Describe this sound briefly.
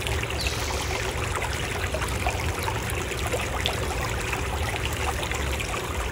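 A small creek babbling faintly and steadily.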